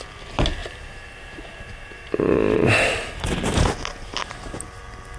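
Handling noise: a few light clicks and knocks, with a rustling scrape lasting about a second, starting about two seconds in.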